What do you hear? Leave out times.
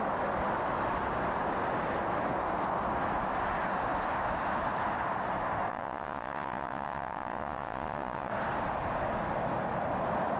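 Steady motorway traffic noise: tyres and engines of passing lorries and cars at speed.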